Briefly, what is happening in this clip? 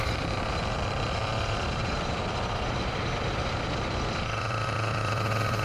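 Racing kart engine running at speed.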